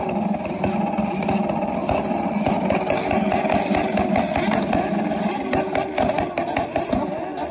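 Motorcycle engines with straight upswept exhausts held at the rev limiter, a steady high, stuttering drone. Sharp crackles and pops from the exhaust come thick in the second half, while the pipe shoots flame.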